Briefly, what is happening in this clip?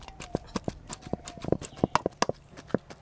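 Wooden dal masher pounding boiled potatoes in an aluminium bowl.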